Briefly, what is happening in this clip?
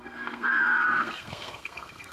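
Crows cawing: a series of harsh, drawn-out caws, about half a dozen.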